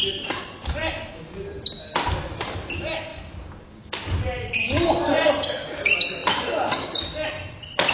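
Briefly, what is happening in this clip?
Badminton play in a large gym hall: repeated sharp racket strikes on the shuttlecock and thuds of footsteps on the wooden court, with players' voices echoing in the hall.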